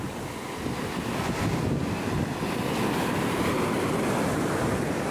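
Ocean surf washing up the beach, foaming waves running in over the sand, with wind buffeting the microphone.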